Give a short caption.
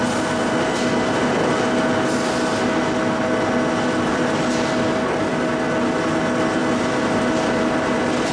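Machinery of a cold-rolled ribbed rebar production line running: a steady mechanical hum with a constant whine over it, and a few brief, faint high hisses.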